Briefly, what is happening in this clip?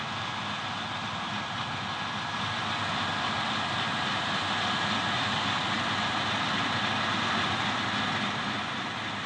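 Claas Lexion 770TT TerraTrac combine harvester working.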